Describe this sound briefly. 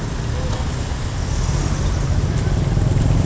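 Small motorcycle engine running close by, growing steadily louder as it approaches, over general street traffic noise.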